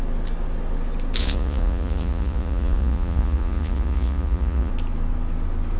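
Tarot cards being gathered up off a wooden table by hand: a couple of soft slides and taps, about a second in and again near the end, over a steady low hum.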